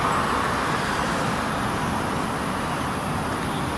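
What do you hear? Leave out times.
Steady, continuous background hum of road traffic, with no distinct events standing out.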